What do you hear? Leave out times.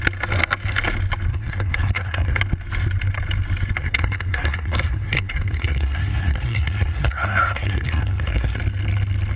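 Heavy wind rumble on an action camera's microphone as a mountain bike rides fast down a dirt trail, with tyre noise and frequent knocks and rattles from the bike over bumps.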